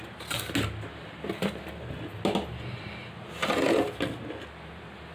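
Handling noise: a few separate sharp clicks and knocks, then a short clatter about three and a half seconds in.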